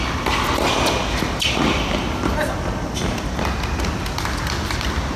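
Two sharp tennis racket hits on the ball, the first about half a second in and the second under a second later.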